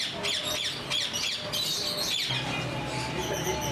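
Many caged pet birds chirping and squawking at once, a dense overlapping chatter of quick, sharp calls. A steady low hum joins in a little past halfway.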